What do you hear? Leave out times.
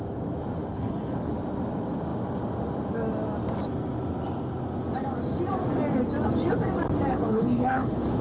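Cabin of a moving tour coach: steady low engine and road rumble.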